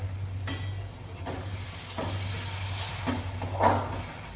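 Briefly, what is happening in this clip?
Metal spatula scraping and knocking against a stainless steel kadai as potatoes in masala are stirred and fried, with the pot's lid clattering off and back on, over a steady low hum.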